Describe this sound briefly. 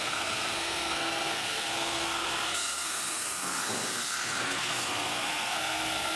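Electric power saw running continuously with a steady whine.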